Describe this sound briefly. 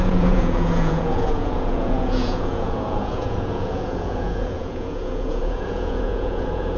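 Diesel engine of a Mercedes-Benz Citaro G C2 Euro 6 articulated bus idling while parked.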